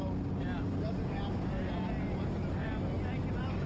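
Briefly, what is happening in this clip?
Jump plane's engine and propeller droning steadily, heard from inside the cabin, with voices under the engine noise.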